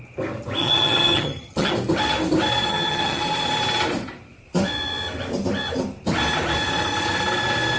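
Stepper motors of a homemade CNC machine whining as the gantry and carriage jog along their axes. The moves are a few seconds each with brief stops between them, and each move carries a steady high whine whose pitch differs from move to move.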